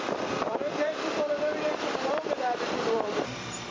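A steady rushing noise of vehicles moving along a road, with voices calling over it; the rush drops away about three and a half seconds in.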